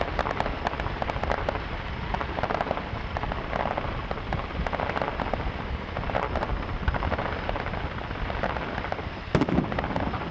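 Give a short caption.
Fireworks display: aerial shells bursting one after another.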